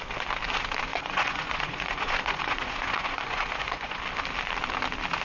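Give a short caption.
Steady rain falling on a surface, a continuous patter with many sharp individual drop ticks.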